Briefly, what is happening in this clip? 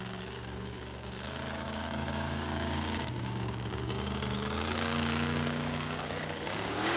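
Monster truck engine revving hard in rising and falling surges as the truck drives at a dirt jump.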